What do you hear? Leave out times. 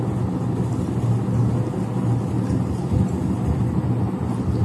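Steady low background hum.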